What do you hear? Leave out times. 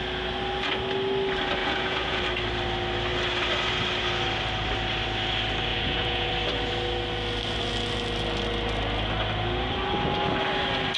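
Caterpillar M312 wheeled excavator's diesel engine and hydraulics running steadily under working load, heard from inside the cab, the engine's tone dipping as the machine works.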